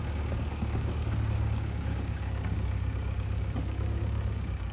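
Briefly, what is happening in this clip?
Diesel engine of a JCB backhoe loader running steadily, revving up several times as it works.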